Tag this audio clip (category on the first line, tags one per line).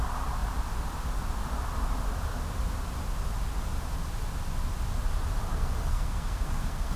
Soundscapes > Nature
nature
alice-holt-forest
meadow
soundscape
field-recording
raspberry-pi
natural-soundscape
phenological-recording